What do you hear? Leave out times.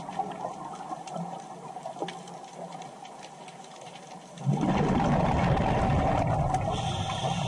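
Scuba regulator exhaust: bubbles from the diver's exhaled breath rushing past the underwater camera.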